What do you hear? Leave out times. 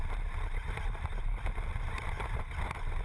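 Onboard sound of a Traxxas Bandit RC buggy with a brushless motor driving continuously over dirt: the motor and drivetrain whirring together with tyre and ground noise, over a steady low rumble of vibration on the camera mounted on the car.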